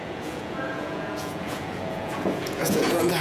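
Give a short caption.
Worn Thyssen inclined elevator car travelling along its sloping track.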